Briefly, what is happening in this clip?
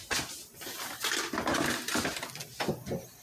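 Light, irregular knocks and clatters of items being handled and set down at an open refrigerator as something is put back inside.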